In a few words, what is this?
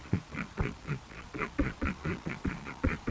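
pencil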